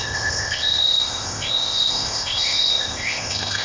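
Outdoor wildlife ambience: a high-pitched chirping call repeats about once a second over a faint steady low hum.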